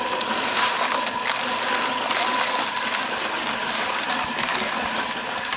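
Homemade mini concrete mixer running: wet concrete mix tumbles and scrapes around inside its metal bucket drum with a continuous gritty rattle and clicking. A steady high whine from the electric drive runs under it.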